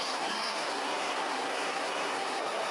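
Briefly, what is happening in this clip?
Steady outdoor hiss by a river, with short high chirps repeating irregularly, about a dozen in all, several in quick pairs.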